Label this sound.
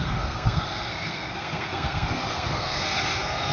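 steam locomotive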